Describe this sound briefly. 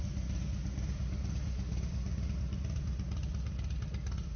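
2007 Harley-Davidson CVO Softail Springer's 110 cubic inch Screaming Eagle V-twin running steadily at idle through an aftermarket Rinehart exhaust.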